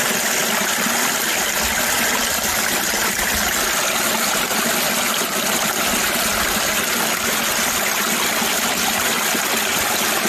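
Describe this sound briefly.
Water rushing steadily down a metal sluice box over its riffles and matting: a heavy, turbulent flow, way too heavy in the operator's view.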